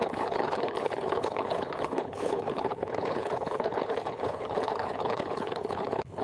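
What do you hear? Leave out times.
Truck engine sound running steadily, with scattered clicks and a few brief dips.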